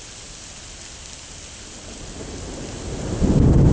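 Heavy rain falling steadily, then a roll of thunder builds from about two seconds in and grows loud near the end.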